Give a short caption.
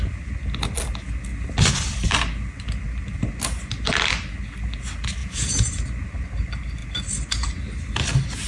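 Metal parts of a crossbow magazine being handled on a cardboard surface: irregular light metallic clicks, taps and short scrapes as the black side plates are picked up, turned over and set down.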